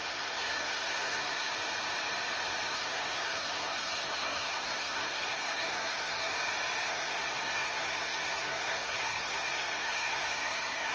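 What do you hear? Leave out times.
Heavy-duty hair dryer blowing on high heat, a steady rush of air with a motor whine.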